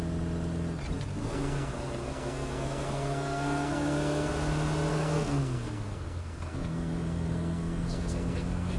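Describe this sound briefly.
Opel Kadett C 1204's four-cylinder engine heard from inside the cabin, pulling under load with its pitch climbing slowly.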